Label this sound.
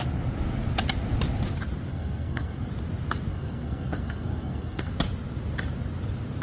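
clicks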